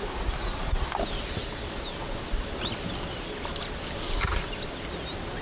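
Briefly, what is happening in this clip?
African bush elephant feeding on grass: faint scattered rustles and snaps with a few soft low thumps. A few faint bird chirps sound in the background.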